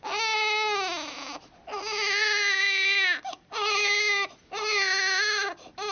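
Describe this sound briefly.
Infant crying.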